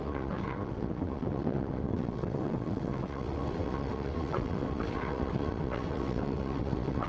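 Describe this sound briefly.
Model train running on metal track, heard from on board.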